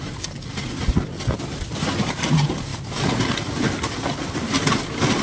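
Rustling and crinkling of a clear plastic bubble balloon and rolled paper banknotes as they are pushed by hand into the balloon's neck, with scattered soft clicks and a louder rustle near the end.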